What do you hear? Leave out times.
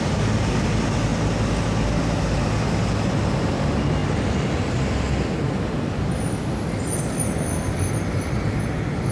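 City traffic ambience: a steady low rumble of road vehicles, with no single event standing out.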